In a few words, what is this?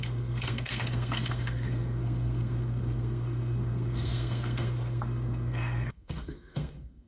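hum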